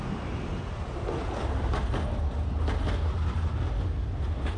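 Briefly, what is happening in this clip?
Street traffic: motor vehicles passing.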